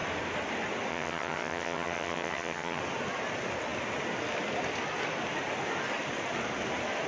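Steady wash of crowd murmur and background noise filling a large shopping-mall atrium, with no single voice standing out.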